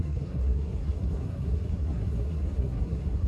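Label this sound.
car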